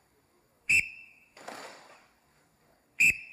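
Whistle blown in two short, sharp blasts about two and a half seconds apart, cueing the strikes. Each blast is followed under a second later by a brief clatter of many fighting sticks striking and blocking at once.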